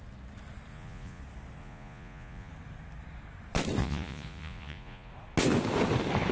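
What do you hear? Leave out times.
38 mm Funke comet-bomb firework tube (Grünblinker, green strobe) fired.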